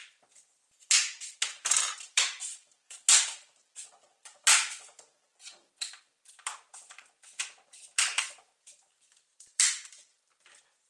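Plastic screen bezel of a Lenovo IdeaPad 320-15IKB laptop being pressed onto the lid, its retaining clips snapping into place one after another: a quick, irregular series of sharp plastic clicks and snaps.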